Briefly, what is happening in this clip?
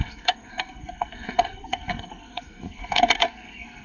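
Light metal clicks of a hex (Allen) key working a motorcycle seat-mounting screw and washer as it is turned by hand.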